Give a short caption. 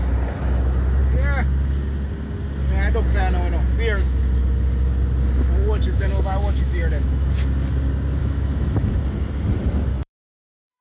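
Steady low rumble of a moving car's engine and tyres heard from inside the cabin.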